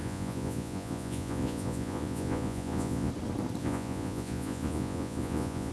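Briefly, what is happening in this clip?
Split logs burning in an open brick fireplace: a steady low rush of flame with scattered crackles and a few sharp pops from the wood.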